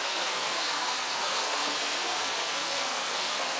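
Steady, even outdoor hiss with a few faint high chirps.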